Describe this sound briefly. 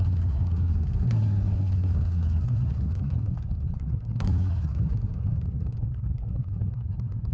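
Harley-Davidson Softail's 124-cubic-inch S&S Evo V-twin engine running loud.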